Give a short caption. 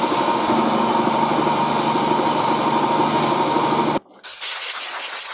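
Milling machine cutting a steel disc with an end mill: a steady spindle whine over continuous cutting noise.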